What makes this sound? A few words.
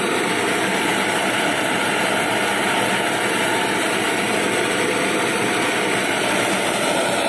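camp stove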